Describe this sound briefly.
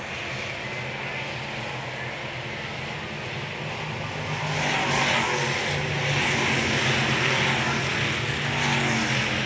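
Thunder Bomber stock car engines running at racing speed.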